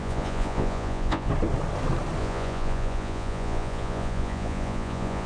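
Steady rush of wind and water aboard a sailing yacht under way at about 7.5 knots in 20 knots of breeze: the wake hissing along the hull under low wind buffeting on the microphone, with a couple of small sharp clicks about one and a half seconds in.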